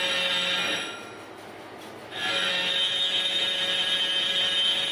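Metal lathe cutting tool screeching against a spinning metal workpiece in two long cuts. It stops about a second in and starts again just before halfway, while the lathe keeps running quietly in the gap.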